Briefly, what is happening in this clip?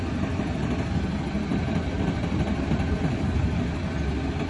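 Isuzu NPR crane truck's engine idling steadily.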